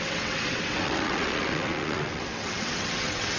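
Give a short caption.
Automated sawmill log-processing line running: a steady electric-motor hum under continuous saw and conveyor noise.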